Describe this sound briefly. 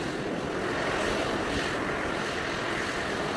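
The four Rolls-Royce AE 2100J turboprop engines and propellers of a ShinMaywa US-2 flying boat run steadily as it taxis on the water, with a faint high whine coming and going.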